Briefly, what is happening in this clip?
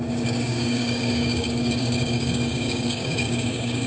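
Turning tool cutting into a spinning almond-root vessel on a wood lathe: a steady rasping cut over the lathe's low motor hum.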